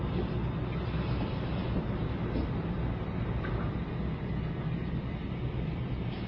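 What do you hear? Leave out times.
Toilet refilling after a flush: steady rushing of water into the tank and bowl.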